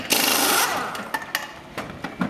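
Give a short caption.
Pneumatic wheel guns (air impact wrenches) firing in repeated short blasts, loosening and tightening wheel nuts during a race-car tyre change.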